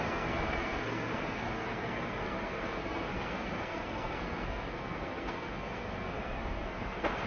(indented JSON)
{
  "title": "Kaohsiung Station - Train traveling through",
  "date": "2012-03-29 17:05:00",
  "description": "Train traveling through, Sony ECM-MS907, Sony Hi-MD MZ-RH1",
  "latitude": "22.64",
  "longitude": "120.30",
  "altitude": "5",
  "timezone": "Asia/Taipei"
}